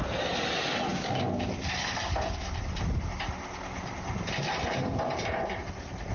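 Diesel dump truck engine running as the truck tips its load of soil and construction waste, a rough, uneven noise that swells and eases.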